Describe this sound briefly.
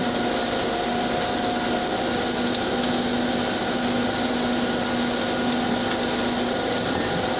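Steady drone of a concrete mixer truck's engine and turning drum together with a concrete pump, while wet concrete is discharged down the truck's chute into the pump hopper. The pitch shifts slightly now and then.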